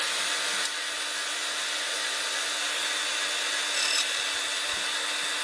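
Silca 007-A portable key duplicator running steadily, its motor and cutter wheel giving a continuous high whine and hiss as a key blank is cut, with a brief louder scrape about three and a half seconds in.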